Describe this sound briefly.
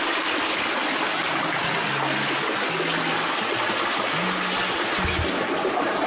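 Steady rush of a waterfall and creek, heard from inside a rock cave beside the falling water.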